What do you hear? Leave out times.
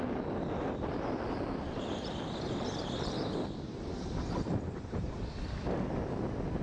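Onboard sound of a go-kart at race speed on an indoor concrete track: loud, steady drive and tyre noise mixed with wind buffeting on the kart-mounted camera's microphone.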